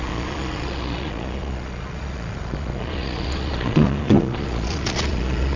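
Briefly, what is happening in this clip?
A small hatchback's engine idling steadily, with sharp clunks of car doors and latches being opened and shut.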